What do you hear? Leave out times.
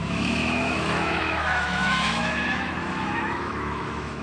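Two V8 drift cars, a Ford Mustang with a 351 Windsor small-block and a Corvette, revving up and down through a tandem drift while their tyres squeal and skid.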